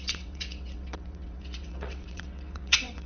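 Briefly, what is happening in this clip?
Light plastic clicks and snaps as the parts of a small plastic Transformers figure are moved by hand.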